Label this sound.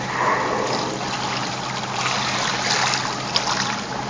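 water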